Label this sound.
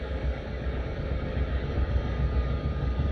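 underwater rumble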